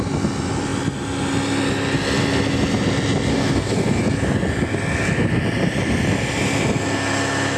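Outboard motor driving a small open fishing boat at speed: a steady engine drone with wind and rushing water over it. The engine's note weakens about half a second in and comes back strongly near the end.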